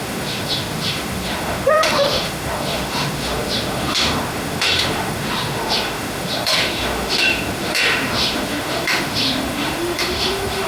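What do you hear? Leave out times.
Birds chirping rapidly, with a repeated lower call, through most of the first two-thirds.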